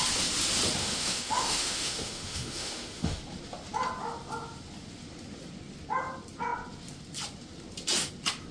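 Masking tape pulled off its roll in short squeaky pulls, then a few sharp rips near the end as strips are torn off, with plastic sheeting rustling at first.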